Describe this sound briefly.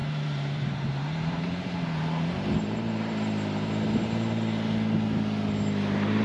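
Honda Ridgeline's 3.5-litre V6 engine working up a steep rutted dirt climb, its pitch rising and falling as the throttle is fed on and eased off, with occasional short knocks and scrapes.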